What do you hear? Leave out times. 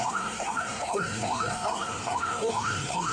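Siren in a fast yelp pattern.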